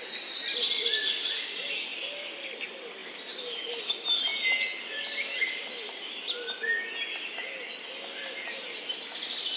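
Small garden birds chirping and singing, many high calls overlapping, with a faint low repeated note underneath.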